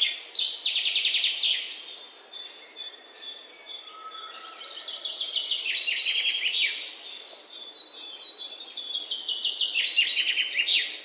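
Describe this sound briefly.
Birds chirping.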